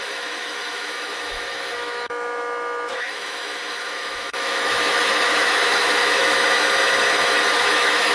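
Vertical milling machine spindle running, drilling a small 6-32 tap-drill hole in a tool-steel cutter body: a steady machine hum and whine. It drops out briefly twice, about two seconds in and halfway through, and is louder after the second dropout.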